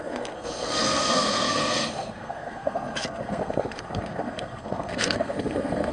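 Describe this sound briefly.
Scuba diver breathing through a regulator: four slow inhalations, each a short hissing rush, with long stretches of bubbling exhaust bubbles between them.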